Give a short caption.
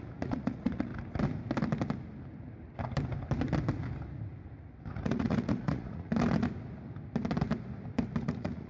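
Aerial fireworks shells bursting in quick, overlapping volleys of booms and bangs.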